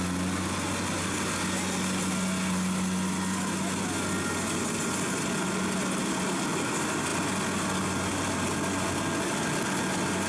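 Kubota DC-70 combine harvester working: its diesel engine runs at a steady low pitch under load while the machine cuts and threshes rice, with no change throughout.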